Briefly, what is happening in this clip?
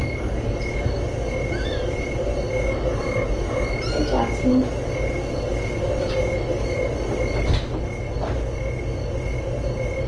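Steady room drone of hum and hiss, with a faint tone that pulses evenly all through.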